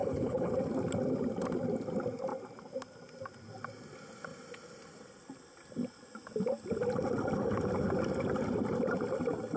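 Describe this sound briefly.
A scuba diver breathing through a regulator underwater.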